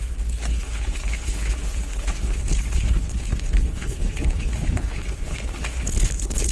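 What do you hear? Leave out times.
Hardtail mountain bike riding over dirt and loose stones, its tyres crackling and crunching, under a steady low rumble of wind on the microphone.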